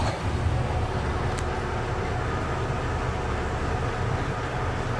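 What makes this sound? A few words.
truck engine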